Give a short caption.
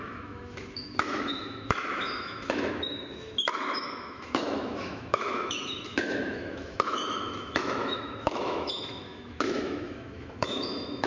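Pickleball rally.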